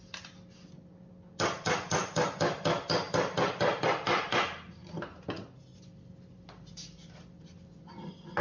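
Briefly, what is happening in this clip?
Small hand hammer driving nails into pine boards. Four quick taps.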